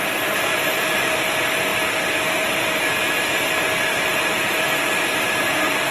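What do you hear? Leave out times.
Machinery running steadily: an even, loud rushing noise with a steady whine in two fixed tones, unchanging throughout.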